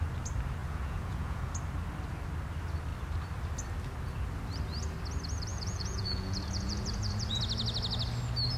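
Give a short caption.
Small songbird calling: a few single high chirps.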